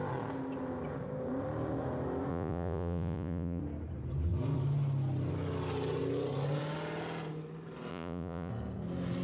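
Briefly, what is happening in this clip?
V8 muscle cars, including a Dodge Charger and a Ford Mustang, accelerating hard away one after another, engines revving up in several separate bursts.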